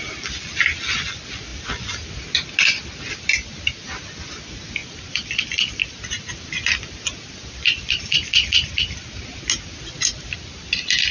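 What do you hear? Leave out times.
Small plastic dolls being handled: light plastic clicks, taps and rustles in short clusters.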